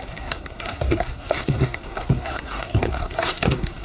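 Old Sears hand-cranked rotary egg beater whisking thick cake batter in a glass bowl: irregular clicks and clacks of the metal beaters and gears, several a second, over the wet churning of the batter.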